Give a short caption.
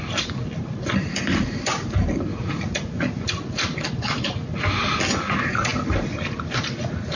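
Person biting and chewing raw serrano peppers in quick succession: a steady run of faint wet crunches and mouth clicks, with a couple of louder bites.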